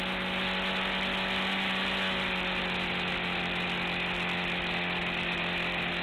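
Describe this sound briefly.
RC model airplane's motor and propeller running steadily at high power in flight.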